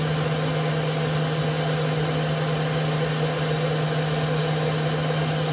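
Steady low hum of a running electric motor or machine, one even tone that does not change.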